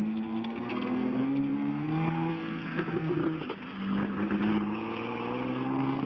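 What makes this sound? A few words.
car burnout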